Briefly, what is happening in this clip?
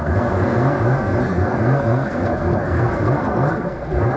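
Stand-up jet ski engine running under throttle, its pitch rising and falling, with water and wind noise.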